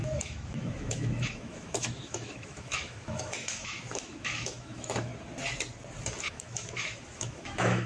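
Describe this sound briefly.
Close-up crackling and clicking of clear plastic sticker sheets being peeled and pressed onto a paper journal page with metal tweezers: many sharp, irregular ticks and taps with soft handling thuds underneath.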